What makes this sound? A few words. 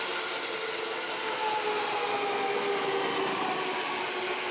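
train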